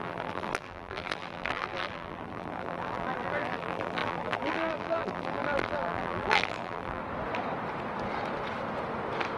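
Inline roller-hockey skate wheels rolling on a hard outdoor rink surface, with sharp clacks of sticks striking the puck and each other scattered through, the loudest about two-thirds of the way in.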